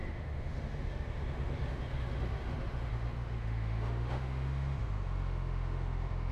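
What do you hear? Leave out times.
Motorcycle engine running at low speed.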